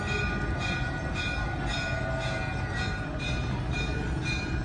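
Bells ringing for the evening Ganga Aarti puja, struck in a steady rhythm about twice a second with ringing tones that carry on between strokes, over a low steady rumble.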